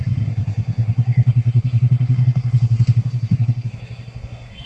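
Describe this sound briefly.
Motorcycle engine running close by with a low, fast pulsing beat.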